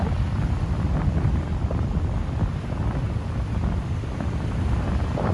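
Strong wind buffeting the phone's microphone in an uneven low rumble, over the wash of waves breaking on the beach.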